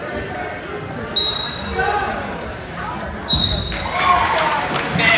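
Referee's whistle blown in two short, shrill blasts about two seconds apart, over voices in a large gym. The whistle comes as the referee starts the wrestling bout.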